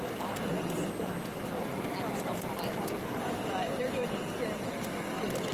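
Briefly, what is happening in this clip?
Handheld electric heat gun running steadily, its fan blowing hot air, over background crowd chatter.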